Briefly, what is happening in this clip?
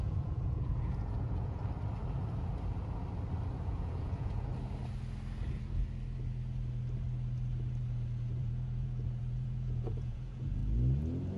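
Car interior while driving on a rain-wet road: a steady low rumble of engine and tyres with tyre hiss.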